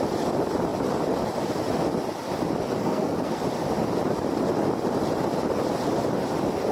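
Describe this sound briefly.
Steady road and wind noise of a car cruising at highway speed, an even rush of tyres and air.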